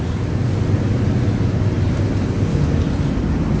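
Dual-action (DA) sander running steadily in the background, a low, even drone.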